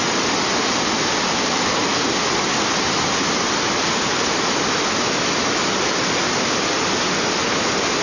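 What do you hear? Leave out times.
Whitewater rapid pouring over rock ledges: a steady, loud rush of water noise without let-up.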